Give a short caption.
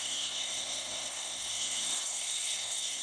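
Angle grinder with a cut-off disc cutting into a metal disc lock: a steady, high-pitched grinding whine.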